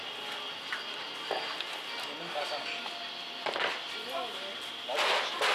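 Glassware and a plastic jug being set down on a table: a sharp clack about three and a half seconds in, then two louder scraping noises near the end, over faint chatter.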